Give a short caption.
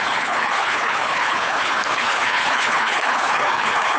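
Dash 8-400 (Q400) twin turboprop airliner climbing out after takeoff and passing overhead.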